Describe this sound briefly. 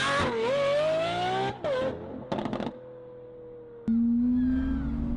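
Car engines revving hard.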